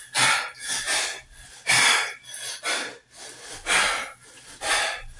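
A man breathing hard through his mouth during dumbbell squats, in short puffs about once a second.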